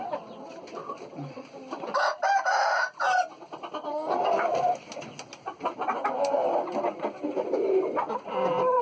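Thai gamefowl in a pen clucking and calling, with one loud crow of a bit over a second about two and a half seconds in.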